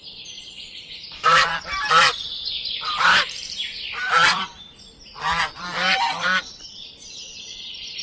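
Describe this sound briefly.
Small birds twittering and chirping high and continuously, opening with a rapid run of sharp chirps.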